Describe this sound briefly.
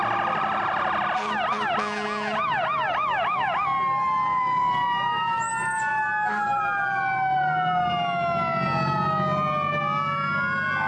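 Several emergency-vehicle sirens from fire trucks and an ambulance sounding at once: overlapping wails rising and falling, bursts of fast yelp, and a long tone falling slowly in pitch.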